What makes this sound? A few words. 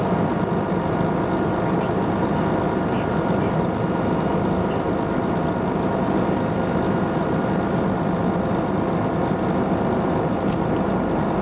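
fire engine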